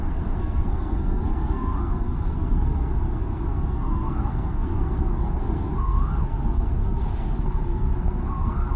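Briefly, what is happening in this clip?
An engine running steadily with a low rumble.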